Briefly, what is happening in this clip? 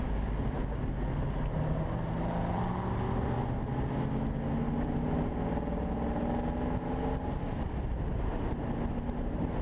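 Car engine accelerating through the gears, its pitch rising in several sweeps and dropping back at each upshift, under a steady low wind rush from driving with the top down.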